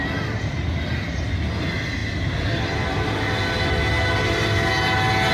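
Approaching locomotive sounding its air horn for a grade crossing: the horn comes in about halfway through and grows steadily louder as the train nears, over the low rumble of the train.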